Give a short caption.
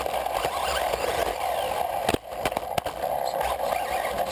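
Onboard sound of a Losi radio-controlled off-road buggy running laps on a dirt track: a steady, loud whirr of drivetrain and tyres heard from a camera mounted on the car. A few sharp knocks break it, with brief dips in the running noise.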